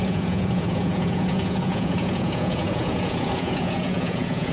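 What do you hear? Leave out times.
Loud drag-car engines idling as the cars creep along at low speed.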